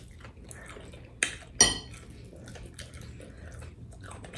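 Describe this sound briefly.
Fork clinking against a plate during a meal, with soft chewing. There are a handful of short sharp clicks.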